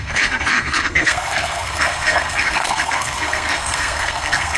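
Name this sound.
duck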